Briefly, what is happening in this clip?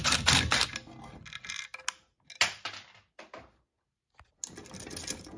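Impact driver hammering in rapid clicking bursts as it backs out the mounting screws of a wall-mounted fire alarm horn strobe.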